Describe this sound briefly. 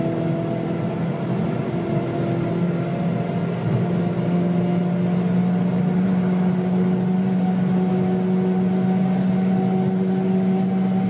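Stage 2 tuned VW Scirocco 2.0 TSI's turbocharged four-cylinder engine heard from inside the cabin, accelerating at high speed with its pitch climbing slowly.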